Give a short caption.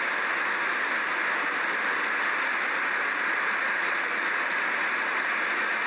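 Niagara's Horseshoe Falls pouring over its brink: a steady, even rush of falling water.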